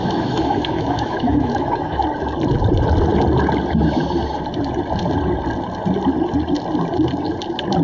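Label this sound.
scuba bubbles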